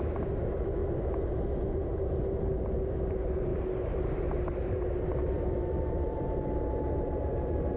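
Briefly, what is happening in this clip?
Wind buffeting a GoPro microphone on a moving e-bike, a loud, steady rumble.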